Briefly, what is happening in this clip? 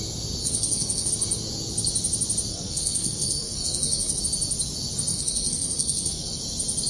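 Insect chirping.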